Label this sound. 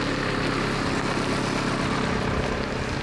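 van engine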